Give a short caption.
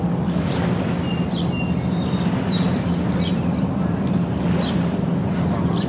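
A steady low hum like a distant motor.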